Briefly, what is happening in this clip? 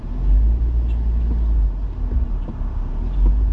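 Jeep Wrangler's engine running with a deep, steady low rumble, heard from inside its cab.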